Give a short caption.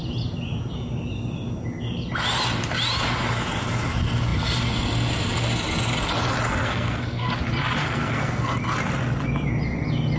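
Small electric RC trucks driving in over gravelly asphalt.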